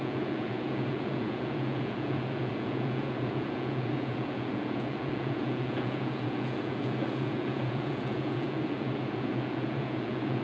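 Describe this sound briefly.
A steady low hum throughout.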